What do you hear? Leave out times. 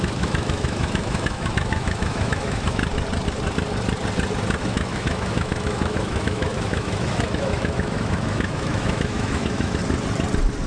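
An engine running close by with fast, even exhaust beats.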